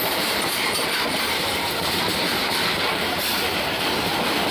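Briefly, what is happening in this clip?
Freight train wagons running past on the next track close by, their wheels clattering and rumbling steadily over the rail joints, with short high squeals from the wheels now and then.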